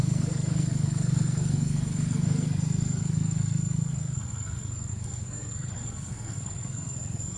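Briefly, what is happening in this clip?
Outdoor ambience: a steady, high-pitched insect drone.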